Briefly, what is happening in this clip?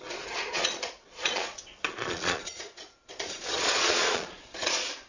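Steel internal parts of a Ford C6 automatic transmission clinking, clanking and rattling against each other and the case as they are handled and pulled out by hand during teardown. Irregular metallic knocks throughout, with a few longer rattling stretches.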